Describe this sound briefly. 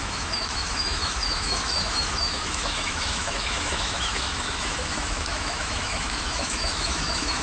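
Steady trickle and splash of a thin stream of water falling from a pipe into a pond.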